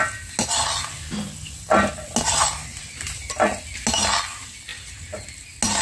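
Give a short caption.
Metal spatula scraping and knocking against an iron kadai as fried peanuts are scooped out of hot mustard oil onto a plate. There are about ten sharp, irregular strokes over a faint sizzle of oil.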